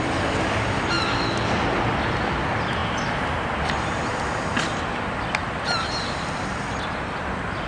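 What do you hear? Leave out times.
Gulls calling again and again, a string of short falling cries, over a steady low background rumble.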